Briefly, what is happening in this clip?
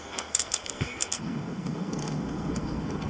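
Socket ratchet clicking as the bolts holding the carburettor to the inlet manifold of a Tohatsu 3.5 hp four-stroke outboard are loosened.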